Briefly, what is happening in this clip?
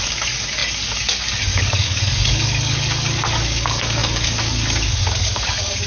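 A metal spoon scraping and tapping on a wooden cutting board and a plastic tub as chopped fried pork is scooped into raw tuna kilawin and mixed. It makes scattered sharp clicks over a steady background hiss.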